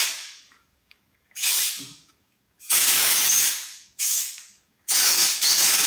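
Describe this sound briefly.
Compressed-air blow gun hissing in repeated short blasts, about six with short pauses between, as the air is forced under a rubber handlebar grip so that it slides onto the bar.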